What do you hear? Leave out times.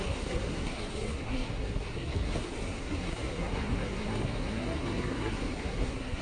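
Wind noise from a powerful, gusting wind buffeting a helmet-mounted camera on a Honda Africa Twin riding a loose gravel road. The wind is heavy and steady, with the motorcycle's running noise beneath it.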